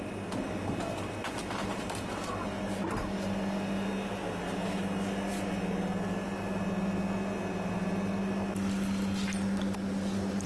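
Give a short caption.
Bakery work sounds: a steady electric machine hum under scattered clatter and knocks of metal trays and hand tools being handled.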